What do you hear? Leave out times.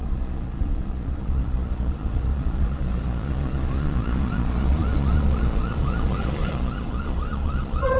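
SCDF ambulance's siren yelping with rapid, repeated sweeps.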